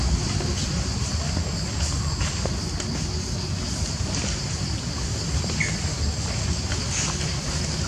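Steady high-pitched drone of insects, with scattered faint ticks and rustles.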